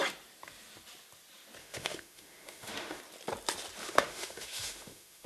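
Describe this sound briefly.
Plastic shrink wrap being picked at and torn off a sealed trading-card box, crinkling and tearing in short irregular bursts.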